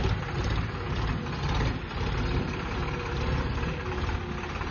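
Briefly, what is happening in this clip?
Sonalika DI 35 tractor's three-cylinder diesel engine running steadily as it pulls a trolley through mud and over rough ground.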